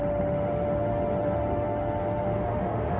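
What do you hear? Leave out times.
Yamaha R1 inline-four sport bike engine running at a steady cruising speed, holding one even tone over a low, uneven rumble of wind and road noise.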